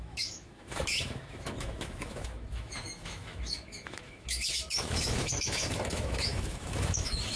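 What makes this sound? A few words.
lovebird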